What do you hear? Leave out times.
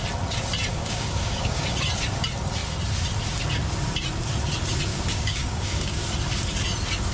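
Metal ladle scraping and clacking against a steel wok as egg fried rice is stir-fried, over a steady sizzle.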